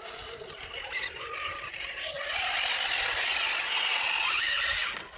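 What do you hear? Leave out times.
Electric motor and geared drivetrain of a scale RC crawler truck whining as it climbs a dirt and gravel slope.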